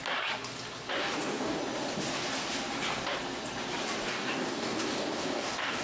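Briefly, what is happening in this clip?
Battered fish cakes sizzling steadily in the hot oil of an automatic fryer.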